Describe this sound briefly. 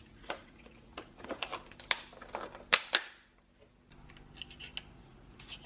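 Light clicks and taps of objects being handled on a countertop.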